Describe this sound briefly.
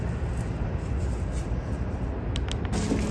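Low, even outdoor street rumble with a few short clicks of footsteps.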